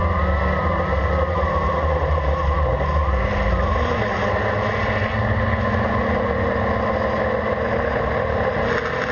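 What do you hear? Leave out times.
Quadcopter's electric motors and propellers whining steadily in flight, heard from the camera mounted on the craft. The pitch wavers slightly as the throttle shifts, over a low buffeting of propeller wash and wind on the microphone.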